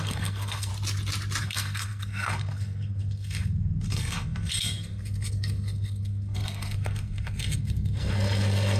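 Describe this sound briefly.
Small tilapia being gutted and washed by hand on a wet tiled floor: first a knife clicking and scraping against the fish.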